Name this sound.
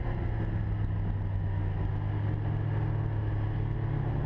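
snowmobile engine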